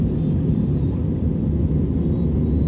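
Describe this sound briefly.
Airliner cabin noise in cruise flight: a steady, loud low rumble of engines and airflow.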